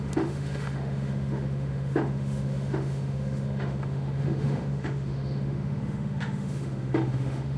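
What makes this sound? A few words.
mechanical hum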